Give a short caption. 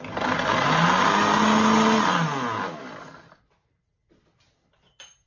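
Countertop blender chopping mint, parsley and carrot pieces in two pulses.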